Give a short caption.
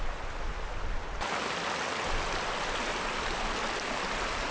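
Mountain creek running over rocks: a steady hiss of flowing water.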